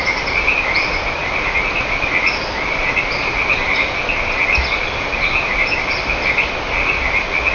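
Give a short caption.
A chorus of frogs calling continuously: many overlapping calls merge into one dense, unbroken trilling, with scattered higher calls standing out now and then.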